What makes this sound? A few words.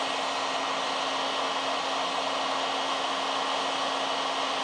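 heat gun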